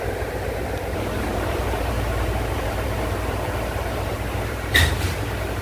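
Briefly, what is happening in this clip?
Steady low background hum.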